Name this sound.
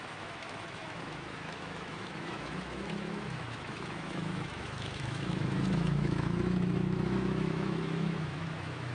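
rain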